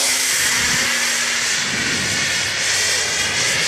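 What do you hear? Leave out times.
Electric ducted fan jet (a Zagi flying wing with a 70 mm EDF) flying past.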